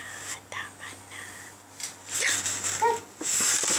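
Soft whispering and breathy voice sounds close to the microphone, loudest near the end, with a short high-pitched baby vocal sound about three seconds in.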